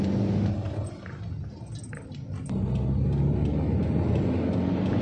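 Car engine and road noise heard from inside the cabin while driving: a steady low hum that eases off about half a second in and picks up again about two and a half seconds in.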